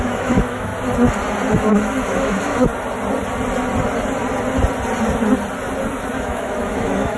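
A honey bee colony buzzing steadily at its nest entrance in a hollow tree, many bees humming at once. A few brief thumps break in, the loudest about two and three seconds in.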